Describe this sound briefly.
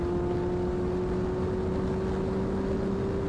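Honda CBR650F's inline-four engine at highway speed, its note rising slowly as the bike pulls, under constant wind rush on the microphone.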